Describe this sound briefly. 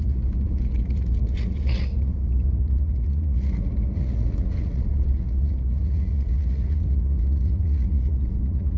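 Steady low rumble of a Mitsubishi Xpander Cross driving, heard from inside the cabin: engine and road noise.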